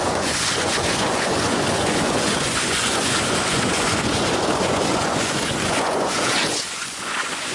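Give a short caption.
Wind rushing over the microphone of a camera carried on a downhill ski run, mixed with the hiss and scrape of skis over hard-packed snow.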